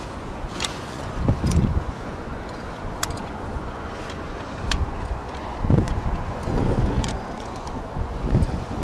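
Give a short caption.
Wind on a head-mounted camera's microphone: a steady rumbling noise that swells in gusts several times, with scattered small clicks and scrapes.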